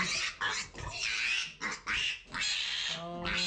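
Piglet squealing in a run of repeated screams as it is caught and held up.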